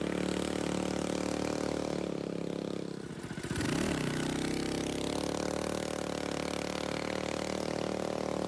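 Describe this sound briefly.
Stage 2 Predator 212 single-cylinder engine on a small Chinese four-wheeler with a 30 series torque converter, revving and running at speed as the ATV rides along and past. The engine pitch rises and falls, and the sound cuts abruptly a few times.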